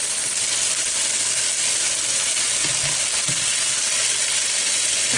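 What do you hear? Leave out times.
Chicken pieces sizzling in a frying pan as they are added by hand, a steady frying sizzle throughout. A few knocks break in.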